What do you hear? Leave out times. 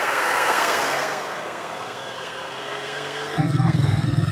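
Road traffic: a vehicle passes.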